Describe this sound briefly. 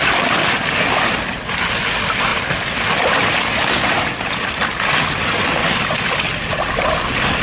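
Water hyacinth being pulled up by hand from a shallow pond: water splashing and dripping off the roots, with wet leaves rustling.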